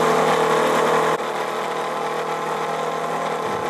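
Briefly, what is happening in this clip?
Racing motorcycle engine running steadily at idle. After a cut, a motorcycle accelerates on track, its pitch rising in steps through the gears.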